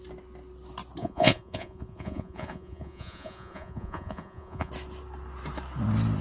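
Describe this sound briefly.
Objects being handled and knocked about inside a car.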